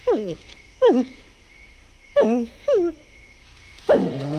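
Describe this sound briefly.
A dog character barking: four short yips that fall in pitch.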